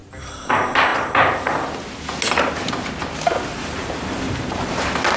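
A person getting up from a seat and moving about on a hard floor: a string of soft knocks, rustles and footsteps, with a sharper knock near the end.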